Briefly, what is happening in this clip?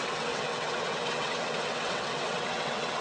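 Kubota KL270 diesel tractor running steadily under load as it pulls a wide Kobashi harrow through a flooded rice paddy, puddling it. It grows gradually fainter as it moves away.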